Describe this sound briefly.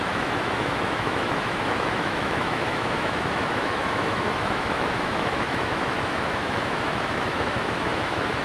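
Heavy rain pouring steadily onto a paved village road, an even, unbroken rushing hiss.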